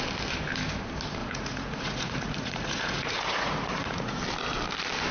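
Small plastic packaging bag crinkling and rustling in the hands as it is pulled open, with scattered light clicks and a few louder crinkles about two and a half and four and a half seconds in.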